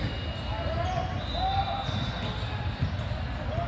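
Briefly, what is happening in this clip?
A basketball being dribbled and bouncing on an indoor court, short knocks scattered all through, in a large echoing hall. Voices of players and spectators carry in the background.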